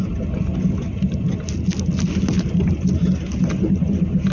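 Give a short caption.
Car cabin noise while driving slowly on a rough, unpaved gravel road: a heavy low rumble from tyres and suspension, with frequent irregular clicks and knocks from stones and bumps.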